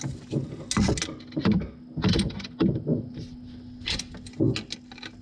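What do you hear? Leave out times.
Irregular metallic clicks and knocks as a wrench and braided stainless-steel flexible tap hoses are handled and the hose nuts are screwed onto brass fittings under a sink, over a steady low hum.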